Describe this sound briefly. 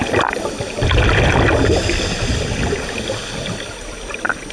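Scuba diver breathing through a regulator underwater.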